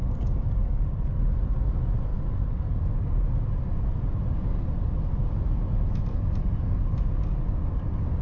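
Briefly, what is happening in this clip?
A car heard from inside the cabin while driving on an unpaved dirt road: a steady low engine and tyre rumble, with scattered small clicks and rattles.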